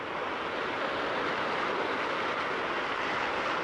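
Ocean surf washing over shoreline rocks: a steady rush of water that swells a little about a second in.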